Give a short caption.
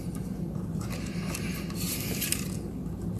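Rustling and scraping of hands working the switch's wire leads and plastic housing at an electrical box, in several irregular stretches, over a steady low hum.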